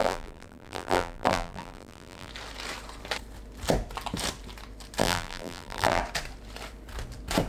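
A knife cutting a head of baby napa cabbage into quarters, with crisp crunching and crackling as the blade splits the tightly packed leaves, in uneven strokes.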